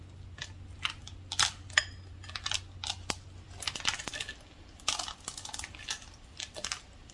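Chopped peanuts sprinkled by hand onto a caramel-filled cookie-crumb pie crust: irregular light ticks and rustles as the pieces drop and land, loudest about one and a half seconds in.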